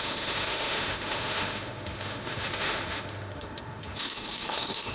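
Crumpled aluminium foil crinkling as it is handled. Near the end comes a quick run of sharp clicks and clinks.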